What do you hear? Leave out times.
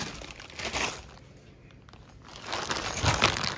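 Clear plastic packaging bag crinkling as a wrapped item is handled and pulled out of the case.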